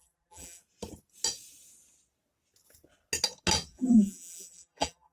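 Metal fork and knife clinking and scraping against a plate while cutting a flaky pastry roll: a few sharp clinks, with a quick cluster about three seconds in. Between them comes a short falling hum from the eater with his mouth full.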